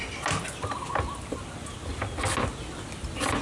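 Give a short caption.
Knife blade striking a cutting board in irregular sharp knocks while food is cut by hand, over the wet sloshing of hands working in a bowl of water.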